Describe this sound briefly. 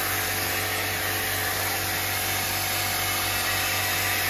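Portable high-pressure water washer pump motor running steadily with a low hum, its jet hissing as it sprays the fins of a split AC indoor unit during a wet service.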